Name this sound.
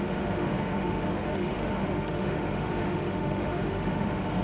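engine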